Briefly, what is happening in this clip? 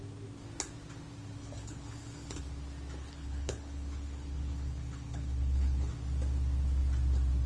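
Scattered light clicks and small scrapes of a scalpel working old leatherette loose from a metal camera body, over a steady low hum.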